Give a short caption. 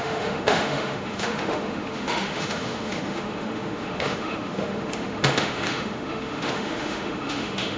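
Foam board and card parts being handled and fitted onto a model car frame.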